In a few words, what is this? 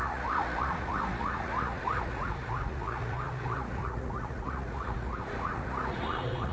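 ambulance siren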